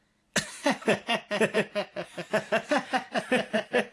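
Hearty human laughter starting about half a second in: quick, even bursts of about four or five a second.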